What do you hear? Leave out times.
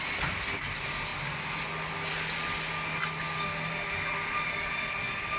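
S8 S468JP automatic edge banding machine running with a steady motor hum while a panel travels along its conveyor track. A few sharp clicks come from the machine along the way.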